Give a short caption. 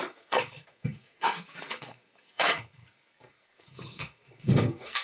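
Hands handling and opening a cardboard card box and its wrapped card packs: an irregular string of short crinkling, rustling noises.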